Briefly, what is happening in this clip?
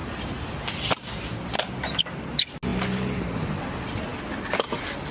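Stunt scooter wheels rolling over concrete, with a number of sharp clacks as decks and wheels hit the ground.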